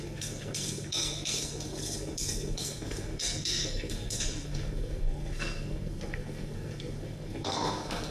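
Light knocks and clinks of a plastic bowl against a stainless steel mixing bowl as powdered sugar is poured and tipped out, a scattered series of short taps with a louder knock near the end, over a steady low hum.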